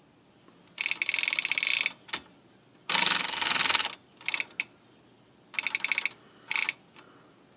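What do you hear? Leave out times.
Smith Corona typewriter carriage and escapement mechanism ratcheting in repeated bursts of rapid clicking as the carriage is run and stopped, with single sharp clicks in between. The carriage is not latching properly.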